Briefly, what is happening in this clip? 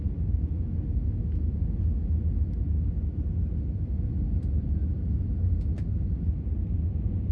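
Steady low rumble of jet airliner cabin noise, engines and airflow heard from inside the cabin, during the descent on approach to landing.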